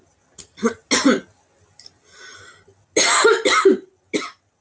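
A woman coughing hard after choking on something she swallowed. A few coughs come about a second in, then a short breath, then a louder run of coughs about three seconds in.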